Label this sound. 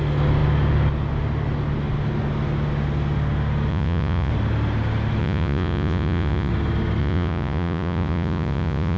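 diesel engine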